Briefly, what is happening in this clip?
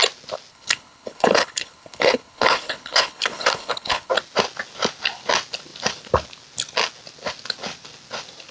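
Close-miked chewing of seeded grapes.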